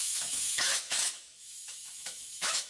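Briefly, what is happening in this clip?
Pneumatic air ratchet on a shop air hose.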